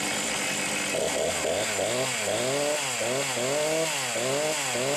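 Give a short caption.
Two-stroke chainsaw running hard at high revs.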